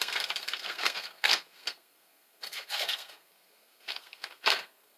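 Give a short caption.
A plastic vacuum-sealer bag crinkling and crackling in irregular bursts as it is handled and filled with Brussels sprouts, with a few sharper clicks and short pauses.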